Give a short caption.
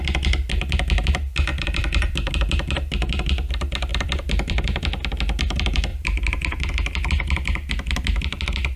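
Rapid, continuous clacking of mechanical key switches being typed on a small custom macro keypad in a 3D-printed case. The case is heard in turn stock, with PE foam pads between the switches and PCB, and with PE foam plus a car sound-deadening mat in the base: mods meant to turn a hollow clack into a deeper tone.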